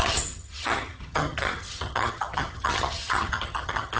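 Table tennis balls clicking in a quick, irregular run during a multiball drill, about two or three a second. The clicks are the celluloid-type balls bouncing on the table and being struck by rubber-faced rackets.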